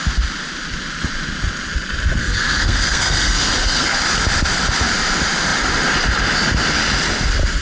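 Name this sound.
ocean waves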